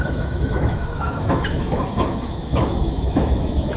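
Low-floor electric tram passing close by, its wheels rumbling steadily on the street rails. A thin high tone fades out about a second in, then the wheels give a few sharp clicks over the track.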